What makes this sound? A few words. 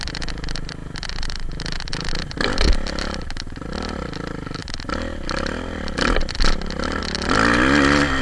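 dirt bike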